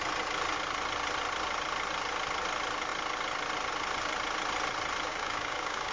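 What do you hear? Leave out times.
Renault Master's 2.3-litre M9T four-cylinder turbo-diesel idling steadily during an engine test.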